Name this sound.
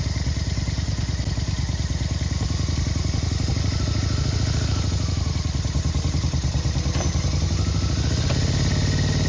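motorcycle engine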